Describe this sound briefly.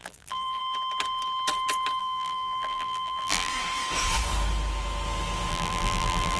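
Keys click and jangle in the ignition.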